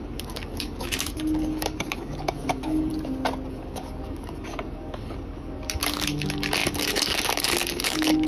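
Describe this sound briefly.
Small cardboard blind box handled with light clicks and taps.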